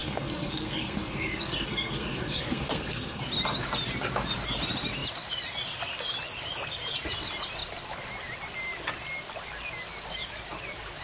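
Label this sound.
birds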